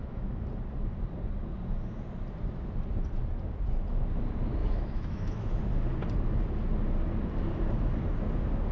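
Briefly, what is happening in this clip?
Wind buffeting the microphone while riding a bicycle, a steady low rumble.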